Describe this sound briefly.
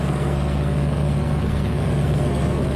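A vehicle engine running steadily, its low hum held even under a constant wash of noise.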